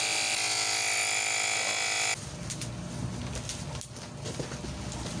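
A loud, steady vehicle horn made of several held notes sounds and cuts off suddenly about two seconds in. After it, a motor vehicle engine keeps running.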